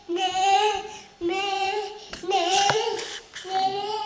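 A young girl singing in about four drawn-out phrases, each held for about a second with short breaks between.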